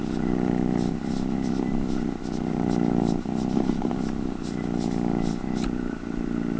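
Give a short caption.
Golden British Shorthair kitten purring steadily as she is stroked, a continuous low rumble.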